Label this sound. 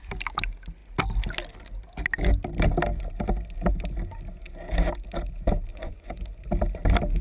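water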